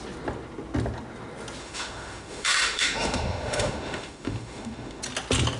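Crate B80XL bass amp's sheet-metal chassis and housing being handled and lifted on a workbench: scattered light knocks and rattles, with a sharp metal clank about two seconds in and another just after.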